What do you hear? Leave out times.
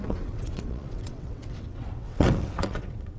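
Scattered clicks and knocks.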